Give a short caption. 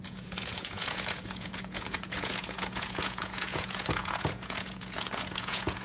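Zip-top plastic bag of flour and seasonings crinkling as it is shaken and worked by hand to mix the coating, a dense crinkling for most of the time.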